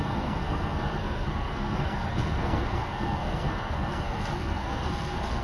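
Steady running noise of a Shin'etsu Line train in motion, heard from inside the passenger carriage: an even low rumble of wheels on the rails.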